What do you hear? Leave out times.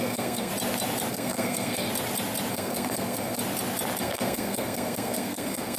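Illinois Watch Co. pocket watch movement ticking with a fast, even beat, running after being freshly cleaned, reassembled and lubricated.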